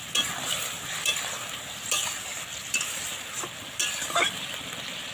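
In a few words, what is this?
stirring pan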